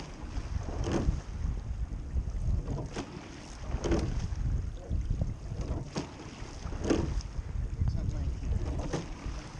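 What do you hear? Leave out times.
Rowing eight paddling at an easy, steady rate.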